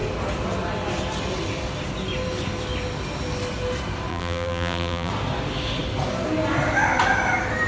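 Steady background noise with a faint low hum, and a drawn-out animal call lasting about a second and a half near the end.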